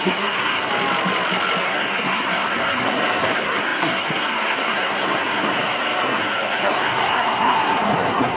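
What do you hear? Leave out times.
A pickup truck's engine runs at a slow parade crawl while towing a float, under indistinct crowd voices.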